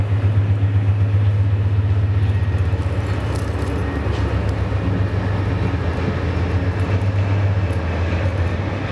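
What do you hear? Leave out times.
A train passing.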